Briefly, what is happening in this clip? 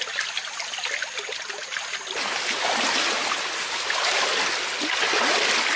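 Shallow creek water trickling and splashing over stones. The sound changes abruptly a few times, as from one stretch of water to another.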